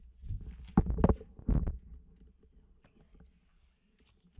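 A few dull thumps and knocks: two close together about a second in, and another just under two seconds in, with faint scattered ticks around them.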